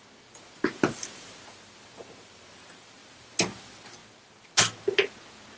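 A few sharp mechanical clicks: a pair about a second in, a single one midway, and a louder cluster of three near the end.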